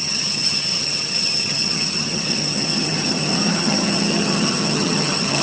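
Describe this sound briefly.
Steady, high-pitched drone of insects in the trees, several shrill tones held without a break.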